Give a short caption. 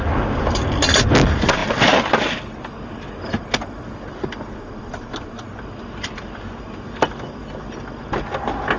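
A vehicle running with steady engine and road noise.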